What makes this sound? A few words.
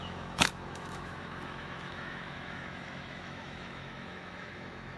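vehicle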